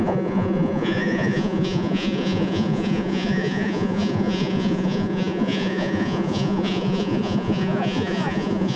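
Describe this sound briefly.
Steady running noise of a moving vehicle, continuous throughout.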